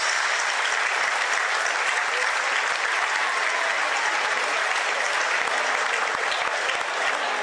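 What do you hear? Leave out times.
Loud, steady applause from a large crowd clapping hands.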